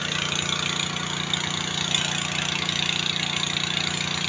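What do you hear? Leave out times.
A fishing boat's engine running steadily at a constant speed, a low, even drone with no change in pitch.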